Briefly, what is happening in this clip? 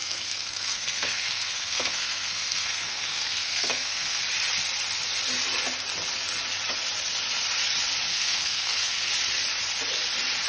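Chicken chow mein noodles sizzling in a hot frying pan as they are tossed and stirred with tongs, the sauce paste just added, with a few light knocks of the tongs against the pan.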